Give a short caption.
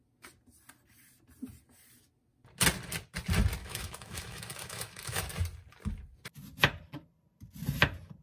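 Kitchen prep handling sounds.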